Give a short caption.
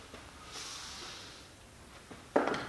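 Pool balls clicking and knocking during a game of eight ball: a few light scattered clicks.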